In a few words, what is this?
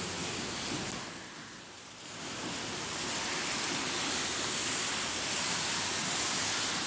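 rain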